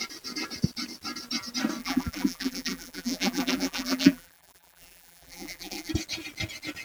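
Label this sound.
pouring water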